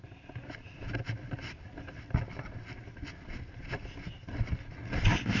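Wind noise on the microphone of a small action camera. About five seconds in come loud rubbing and knocking as the camera is handled and its lens is covered.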